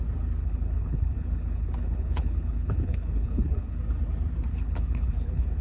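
A steady low rumble, with scattered light clicks and taps on top.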